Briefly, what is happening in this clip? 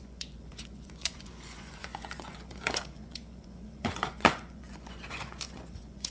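Scissors snipping and a small plastic packet crinkling as it is cut open: scattered quiet clicks and rustles.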